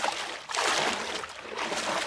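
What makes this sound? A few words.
water splash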